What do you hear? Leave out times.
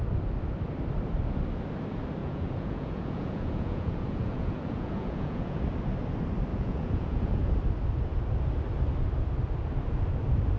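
Ocean surf breaking and washing on a beach, with wind rumbling on the microphone.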